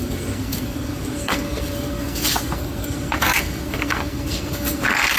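Carbon fiber hockey stick blade tapping a rubber puck on concrete: a few sharp clicks, then a louder scraping strike near the end.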